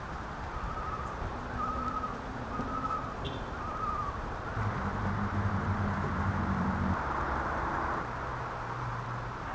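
Outdoor ambience with a steady rush in the background. A bird calls four short notes in the first half, and a low engine hum from a vehicle swells in the middle.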